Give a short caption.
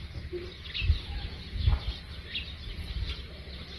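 Small birds chirping in short, scattered calls.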